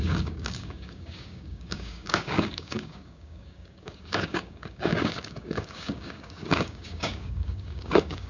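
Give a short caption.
Cardboard box being cut and pried open by hand with scissors: crinkling and tearing of tape and cardboard, with many scattered sharp clicks and knocks.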